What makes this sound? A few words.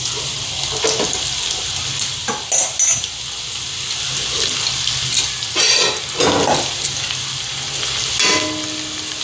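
deep frying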